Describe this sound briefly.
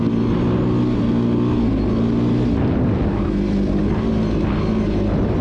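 Kawasaki KFX 700 ATV's V-twin engine running under throttle while being ridden, its pitch rising and falling several times as the rider works the throttle.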